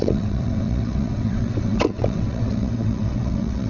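Steady low hum of running ice-machine refrigeration equipment, with three sharp knocks or clicks, the loudest about two seconds in.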